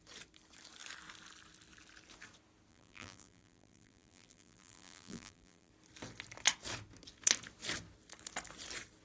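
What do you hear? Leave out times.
Glossy slime with clay mixed in, squeezed, pressed and stretched by hand, giving irregular sticky crackles and pops in clusters.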